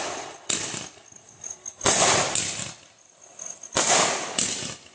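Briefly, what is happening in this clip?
A 30-shot multicolour crackling aerial fireworks cake firing.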